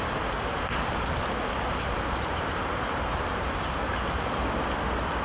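Steady outdoor background noise with no clear source, broken by a single sharp knock about half a second in.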